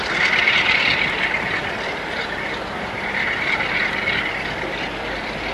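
Class 47 diesel locomotive's Sulzer twelve-cylinder engine working as it draws a train of coaches slowly along. It is heard as a faint, steady drone that swells a little about a second in and again near the middle.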